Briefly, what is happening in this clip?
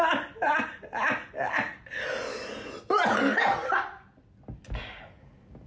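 A person's voice: a run of short vocal bursts.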